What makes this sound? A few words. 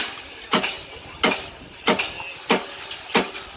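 hammer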